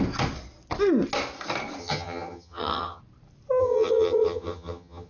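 Large plastic toy blocks knock and clatter as a block tower is pushed over, then a woman's voice makes upset gasping and whimpering sounds, with a wavering whine about three and a half seconds in, voicing a hurt sock puppet.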